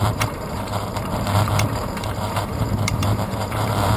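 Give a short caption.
Wind noise and road rumble picked up by a handlebar-mounted GoPro Hero 2 on a moving bicycle, with many small rattling clicks from the road coming through the handlebars.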